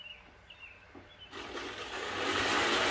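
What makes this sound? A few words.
hiss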